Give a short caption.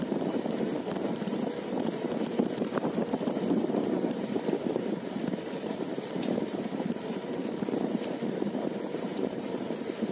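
Wind buffeting the phone's microphone while riding a bicycle along a road: a steady, fluctuating rush of noise with no clear pitch.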